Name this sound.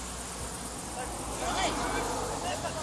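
players shouting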